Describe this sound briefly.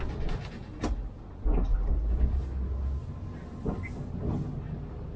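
Inside an Iveco Urbanway 12 diesel city bus on the move: a low engine rumble that swells and eases several times as it pulls and slows.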